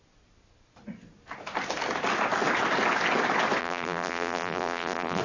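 Audience applauding. It starts after about a second and a half of near silence.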